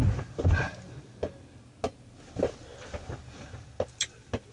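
A small bouncy ball tapping into a hand as it is tossed up and caught, a short tap about every half second to second. Two heavier thumps come in the first second.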